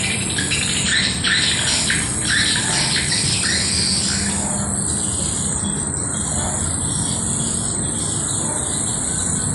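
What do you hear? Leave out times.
A chorus of insects trilling in a steady, high-pitched tone, with many short chirps scattered over it.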